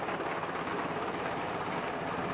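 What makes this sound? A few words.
helicopter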